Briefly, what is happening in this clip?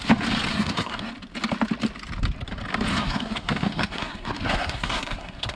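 A wet nylon mesh net trap being pulled open and handled against rocks: continuous irregular crackling rustles and small clicks.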